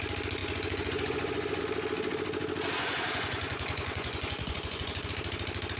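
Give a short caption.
Engine of a water-well drilling rig running steadily. Its load shifts several times.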